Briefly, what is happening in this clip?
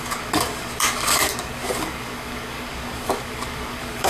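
Cardboard trading-card box being handled: scattered taps, scrapes and rustles.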